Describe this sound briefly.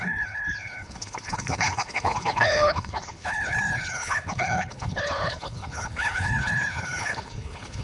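Pavlovskaya roosters crowing again and again, about eight crows in all, a few overlapping.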